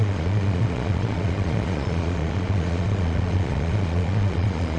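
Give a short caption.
Cummins ISL9 diesel engine of a 2011 NABI 40-SFW transit bus running with a steady low drone that holds the same pitch throughout.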